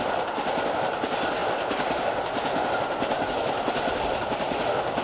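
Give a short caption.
Steam locomotive 35018 British India Line, a rebuilt Merchant Navy class 4-6-2, hauling a passenger train at speed, growing louder as it approaches.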